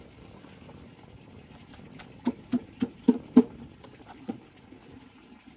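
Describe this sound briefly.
Sharp knocks of a knife working a banana stem on a bamboo raft.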